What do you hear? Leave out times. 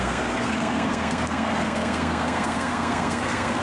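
Street traffic: a car engine passing.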